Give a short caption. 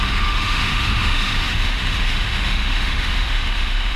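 Ginetta G20 race car engine heard from the open cockpit as it laps a wet circuit, its pitch rising and falling as the driver goes up and down the gears. Heavy wind rumble on the microphone and the hiss of tyres on the wet track run under it.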